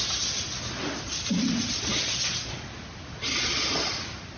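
Palms rubbed briskly together, a quiet, fast, even swishing that stops about two and a half seconds in. A soft breathy hiss follows about a second later.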